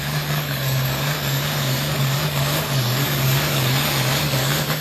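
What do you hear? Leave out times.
International Harvester hot farm pulling tractor running at full throttle as it drags a weight-transfer sled.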